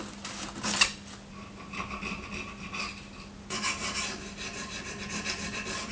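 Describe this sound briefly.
Needle file rasping back and forth along the slot edge of a brass bar held in a vise.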